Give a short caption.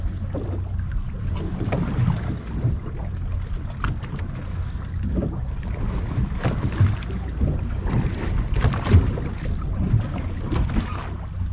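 Waves slapping against the hull of a drifting boat, with wind on the microphone, a steady low rumble and scattered irregular knocks.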